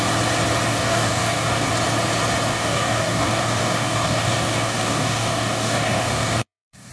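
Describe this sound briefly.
Older New Holland combine harvester running at work.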